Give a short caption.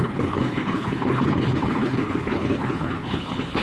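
Small engine running steadily with a fast even beat.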